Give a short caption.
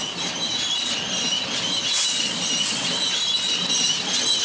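Dry, broken hay rustling and scraping as it is pushed along a windrow, over a steady high-pitched whine.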